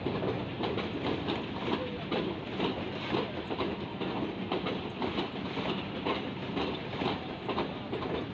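Pakistan Railways passenger coaches rolling past, wheels clattering over rail joints and points in a steady run of irregular clacks over a continuous rumble.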